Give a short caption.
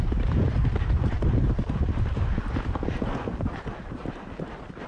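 Hoofbeats of a horse moving fast along a grass track, with heavy wind rumble on the rider-mounted camera's microphone.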